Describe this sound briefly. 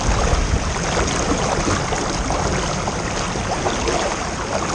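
Wind buffeting the microphone in irregular gusts over the steady rush of water along a moving boat's hull.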